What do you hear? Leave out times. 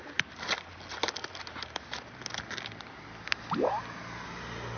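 Crackling and clicking of a foil treat bag of cheese cubes being handled and opened.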